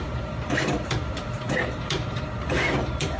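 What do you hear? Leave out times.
Automated switch-test rig's actuator probe pressing the buttons of a car climate control panel, making a run of short sharp clicks over a steady machine hum.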